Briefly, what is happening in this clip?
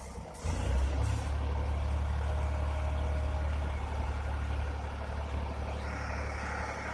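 New Holland 3630 tractor's diesel engine running steadily while it drives the hydraulics raising a mounted pole-lifting boom.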